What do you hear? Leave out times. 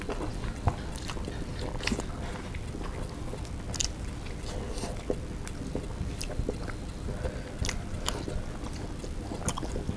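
Close-up chewing and mouth sounds of two people eating rice and egg curry with their hands, with many short wet clicks and smacks scattered through.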